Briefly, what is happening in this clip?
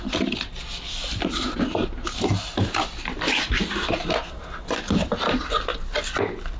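Cardboard packaging and paper wraps being handled: irregular rustling, sliding and sharp taps of the iMac box's cardboard inserts as the power adapter and cables are lifted out.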